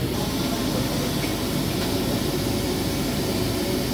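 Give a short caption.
Busy kitchen noise: the steady running noise of gas-fired fish steamers and the extractor hood, with a few sharp clinks of steel plates and background voices.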